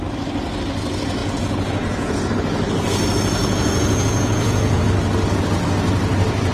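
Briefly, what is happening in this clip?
Heritage passenger train running, heard from aboard: a steady rumble of carriage wheels on the track.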